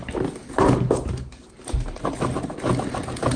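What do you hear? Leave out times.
Hands handling and opening a shrink-wrapped cardboard box: the plastic film crinkling, with dull thunks of the box knocking on a wooden table.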